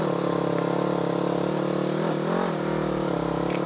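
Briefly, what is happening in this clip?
Polaris General side-by-side's engine running under light, uneven throttle as it crawls up a steep loose slope with a winch helping it, its pitch swelling and dipping several times.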